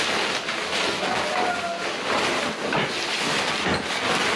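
Fabric rain cover of a motorcycle camp seat bag rustling and swishing as it is pulled over the bag and smoothed down by hand, with two sharp clicks about three and four seconds in.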